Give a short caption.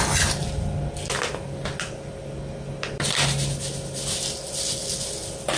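A metal fork clinking and scraping against a stainless steel bowl while mixing crumbled food, in many short clicks.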